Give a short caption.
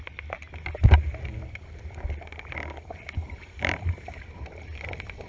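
Underwater sound through an action camera's waterproof housing: muffled water noise and low rumble with scattered sharp clicks and knocks.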